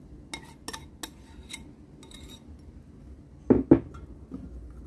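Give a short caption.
Wire balloon whisk clinking and scraping against a small stainless steel bowl as whipped egg whites are folded into egg-yolk batter by hand: irregular light clicks.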